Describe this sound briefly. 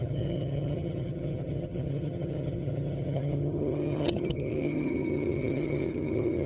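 Bugatti Veyron Super Sport's quad-turbocharged W16 engine, heard from inside the cabin, held at steady revs on launch control.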